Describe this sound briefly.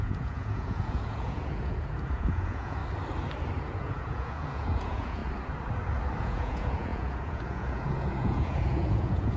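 Road traffic on a multi-lane city street, cars passing with a steady rush of tyre and engine noise that swells a little now and then. A low wind rumble on the microphone of the moving bicycle runs underneath.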